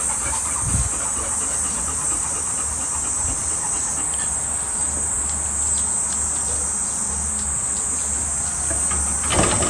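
Steady high-pitched chirring of insects in the background. Near the end a brief shuffling noise as the golden retrievers get up and move off across the concrete.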